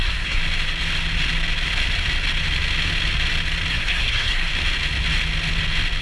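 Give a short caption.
Nissan Skyline R34 cruising at a steady highway speed, heard from a camera mounted on the outside of the car: a constant engine hum under steady road and wind noise, with no revving or gear changes.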